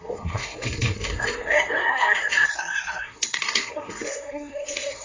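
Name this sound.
rooster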